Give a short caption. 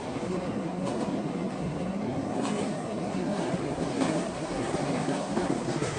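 Joban Line express electric train running through the station at speed.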